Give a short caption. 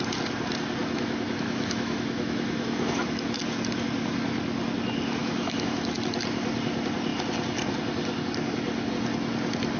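Steady motor hum, like an idling engine, with scattered light crinkles and clicks of a plastic wrapper being handled.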